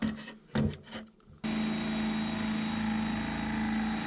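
A few short knocks, then about one and a half seconds in a power drill with a spade bit starts boring into a wooden board and runs at a steady speed.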